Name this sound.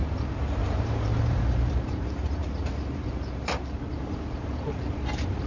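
hammer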